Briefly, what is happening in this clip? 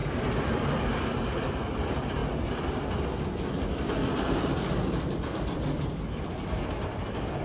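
Autorack freight cars rolling past at close range: a steady rumble of steel wheels on rail.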